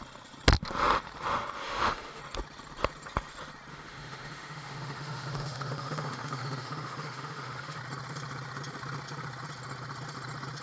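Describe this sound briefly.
Wheel Horse garden tractor engine idling steadily, with scattered sharp knocks and clatters.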